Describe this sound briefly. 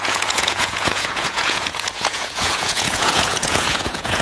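Wrapping material crinkling and crackling as an item is unwrapped by hand, a continuous rustle with many small crackles over a low steady hum.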